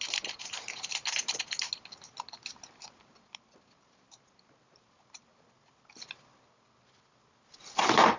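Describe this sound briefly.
Handling and unscrewing the brass fittings of an antique blower.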